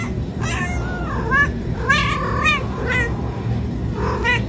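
Domestic cat giving a string of about half a dozen short, quiet meows, some bending up and down in pitch.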